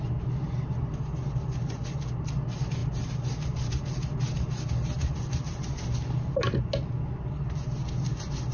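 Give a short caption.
Dye being rubbed onto leather shoe soles in stretches of soft, quick scratchy strokes, over a steady low hum, with a few light knocks.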